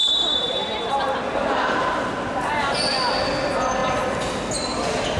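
Voices carrying in a large, echoing sports hall, with several brief high-pitched squeaks of sneakers on a hardwood basketball court.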